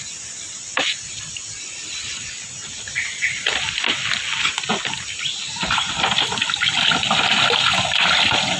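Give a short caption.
Dry palm fronds and leaf litter crunching and rustling underfoot and against the body.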